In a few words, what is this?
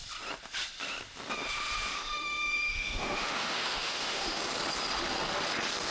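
exothermic cutter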